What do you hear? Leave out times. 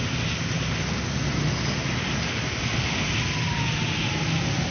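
Road traffic on a rain-soaked street heard from inside a moving car.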